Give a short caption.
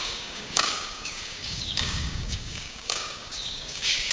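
Paddles striking a plastic pickleball in a soft net exchange.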